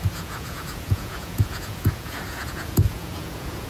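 Kindle Scribe stylus writing on the e-ink screen: a faint scratching of the pen tip across the screen, broken by five light taps of the tip, the loudest about three seconds in.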